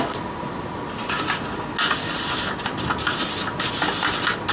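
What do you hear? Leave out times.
Paint being stirred in an aluminium foil dish: a small tool scraping and rubbing against the foil, with many small clicks.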